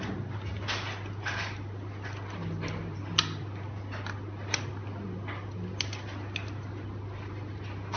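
Hard plastic parts of Super Minipla snap-together robot model kits clicking as they are folded and repositioned by hand: a handful of scattered sharp clicks, the sharpest about three and a half seconds in, over a steady low hum.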